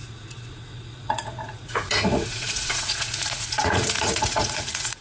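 Garlic frying in oil in a pan while it is stirred, with a few scraping strokes. The sizzle starts faint, builds from about one and a half seconds in, grows louder about three and a half seconds in, then cuts off suddenly near the end.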